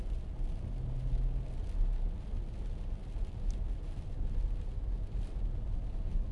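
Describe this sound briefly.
Steady low rumble of a car cabin while driving on a wet highway: engine and tyre noise on rain-soaked pavement.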